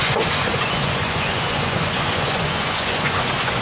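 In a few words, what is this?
wood fire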